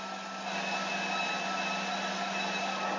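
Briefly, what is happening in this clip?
A small electric motor running steadily with a whine over a broad hiss.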